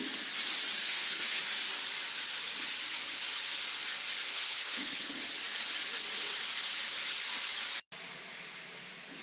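Spice paste sizzling in hot oil in a wok while being stirred with a spatula: a steady, loud hiss. It cuts off abruptly about eight seconds in and resumes a little quieter.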